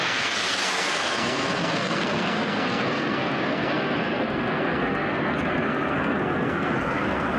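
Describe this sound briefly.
A formation of Aermacchi MB-339 PAN jet trainers passing overhead: the loud, continuous rush of their turbojet engines.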